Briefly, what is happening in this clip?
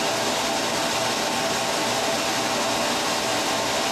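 Steady fan noise, an even whir with a faint hum under it that never changes.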